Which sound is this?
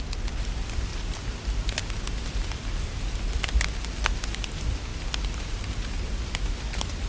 Sound effects > Natural elements and explosions
rain light hitting leaves 2
Rain lightly hitting leaves sounding also like a fire
fire, leaves, rain